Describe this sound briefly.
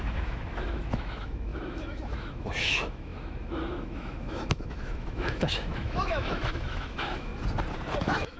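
Running footsteps and ball touches on artificial turf close to a body-worn camera, with the wearer's breathing and brief shouts from players.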